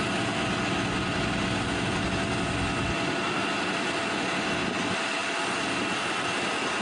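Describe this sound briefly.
A 6.7-litre inline-six turbo diesel engine running steadily at idle, with a steady high whine over it.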